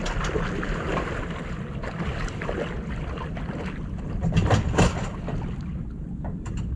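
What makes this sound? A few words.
wind and water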